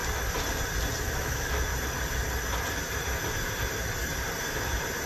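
Coleman Dual Fuel camp stove burner running with a steady hiss and a low rush underneath.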